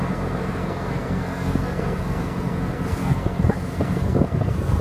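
Boat engine running at a steady pitch, with wind buffeting the microphone.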